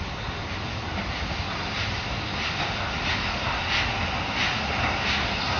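BR Standard Class 4MT 2-6-4T steam tank locomotive 80080 working steam towards the listener, over a low rumble. From about two seconds in its exhaust chuffs at about one and a half beats a second, growing louder as it nears.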